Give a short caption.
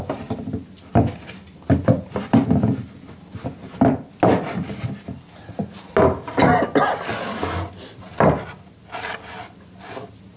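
Irregular wooden knocks and rubbing as a wooden bread bowl of sourdough dough is handled by hand and set against a wooden board.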